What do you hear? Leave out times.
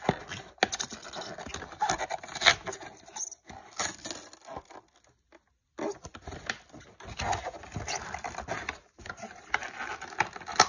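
Cardboard packaging handled by gloved hands, its flaps and insert being opened around a plastic salt gun.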